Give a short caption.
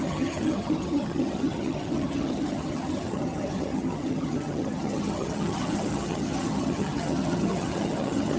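Pet food production line machinery running.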